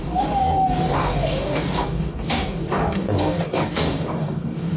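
Black-and-white cat crying in a shower cubicle: a short falling meow at the start, then a faint drawn-out low cry, and another loud falling meow at the very end. A few knocks and bumps fall in between, over a steady low hum.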